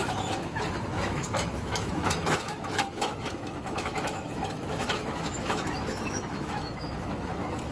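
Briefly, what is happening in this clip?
Excavator with a hydraulic breaker attachment working on broken concrete road pavement: irregular clanks and knocks throughout.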